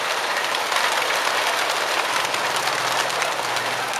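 Wings of a large flock of racing pigeons flapping all at once as they burst out of a transport truck's open crates: a dense, steady clatter of wingbeats.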